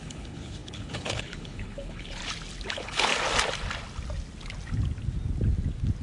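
Water splashing and sloshing around a person wading waist-deep, with a couple of brief splashes in the first half. Wind buffets the microphone with a low rumble from about two-thirds of the way in.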